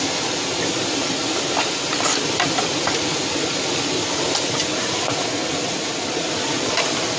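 Steady rush of flowing river water, with a few scattered short sharp clicks.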